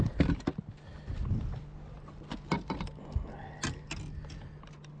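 Handling noise as a just-landed crappie is unhooked over a rubber landing net in a boat: a run of sharp clicks, knocks and rattles, thinning out after about four seconds. A steady low hum runs underneath.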